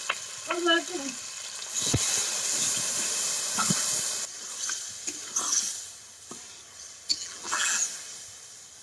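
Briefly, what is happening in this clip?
Spice-coated pomfret pieces dropped into hot oil in an iron karai.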